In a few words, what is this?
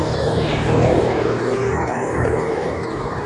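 wind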